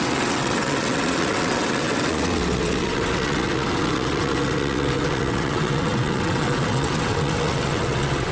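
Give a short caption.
Kubota DC-105X combine harvester's diesel engine running steadily while the machine crawls on its tracks.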